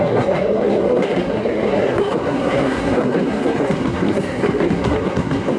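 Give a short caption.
A JR West 289-series limited express electric train, nine cars long, runs through the station past a level crossing.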